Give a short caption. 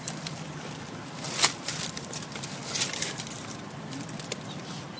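Dry leaves rustling and crackling in short irregular bursts.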